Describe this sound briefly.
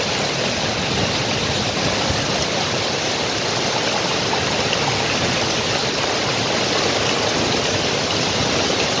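Heavy rain falling steadily, a dense even hiss. A few brief low rumbles swell up.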